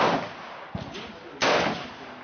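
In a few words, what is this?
revolver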